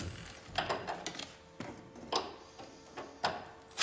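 Scattered light knocks and clicks as the socket on a Milwaukee cordless impact wrench is fitted onto a 10 mm bolt, then a short loud burst as the tool fires near the end.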